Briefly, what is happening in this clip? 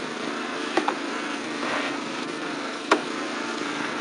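A small engine running steadily, with a few sharp knocks of construction work at irregular intervals.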